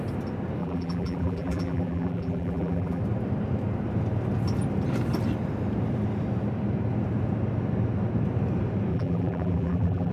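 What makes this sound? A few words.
truck engine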